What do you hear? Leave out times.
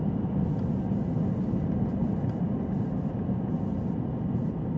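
Airbus A321 jet engines at takeoff thrust, heard inside the cabin over the wing.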